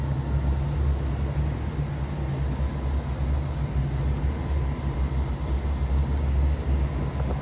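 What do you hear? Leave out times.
RNLI all-weather lifeboat's diesel engines running hard at sea, a loud steady low drone, mixed with the rush of wind and water over the microphone and a few brief knocks.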